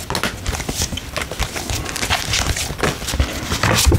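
Paper sticker slaps rustling and flicking as a stack of them is leafed through by hand, a series of short faint crinkles with a louder rustle near the end.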